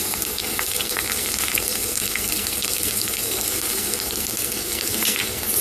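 Chopped garlic sizzling and crackling in hot oil, frying with a tadka of tempering seeds, ginger pieces and dried red chillies. The sizzle jumps up just after the start as the garlic goes into the oil, then holds steady with many small pops.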